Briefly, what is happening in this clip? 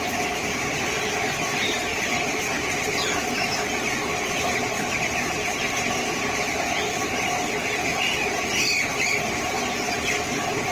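Large flock of broiler chickens in a poultry shed: a dense, constant chatter of peeping and clucking over a steady hum.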